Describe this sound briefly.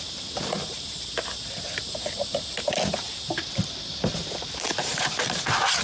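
Black plastic food containers being handled on a table: scattered knocks, clicks and rustles as the inner trays go in.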